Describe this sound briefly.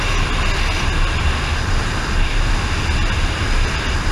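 A vehicle on the move: steady road and wind noise over a low engine drone.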